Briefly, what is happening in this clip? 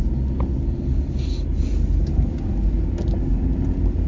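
Inside a moving car on a rain-soaked road: a steady low rumble of engine and road noise, with scattered small ticks of raindrops on the windshield.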